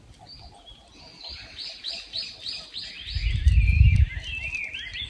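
Wild songbirds singing: a quick run of falling chirps about one and a half seconds in, followed by more twittering. A brief low rumble a little after the middle.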